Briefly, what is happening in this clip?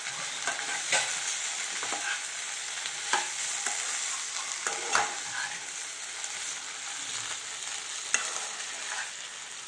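Chopped eggplant frying in oil in a nonstick kadai while it is stirred: a steady sizzling hiss with irregular sharp knocks and scrapes of the stirring utensil against the pan.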